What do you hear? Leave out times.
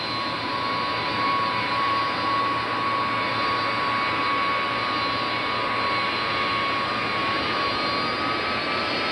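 Boeing 747-200 freighter's four jet engines at taxi power: a steady high whine over a continuous jet rush.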